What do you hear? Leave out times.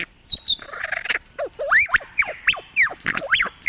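Lyrebird singing.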